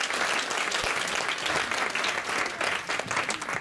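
Small audience applauding, a dense patter of hand claps that dies away near the end.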